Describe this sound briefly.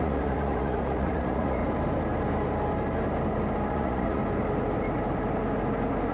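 Diesel-electric locomotives, among them an EMD R150-class unit, running steadily as they roll slowly past: a low engine drone with several steady tones over it.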